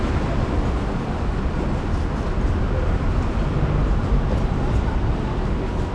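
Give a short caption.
Outdoor city street ambience.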